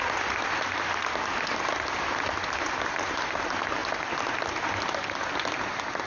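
Audience applauding: many hands clapping in a dense patter that slowly thins out toward the end.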